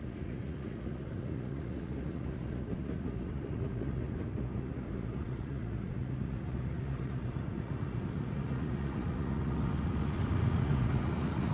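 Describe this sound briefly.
Double-stack intermodal freight train rolling past with steady wheel and rail noise.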